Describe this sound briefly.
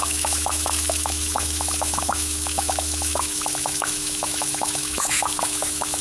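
Gas bubbling up through the water in the bucket reservoir of a homemade plate-stack electrolysis cell (HHO generator).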